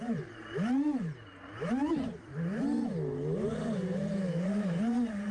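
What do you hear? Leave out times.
FPV freestyle quadcopter's four 2400KV brushless motors whining as heard from the onboard camera. The pitch rises and falls with every throttle change.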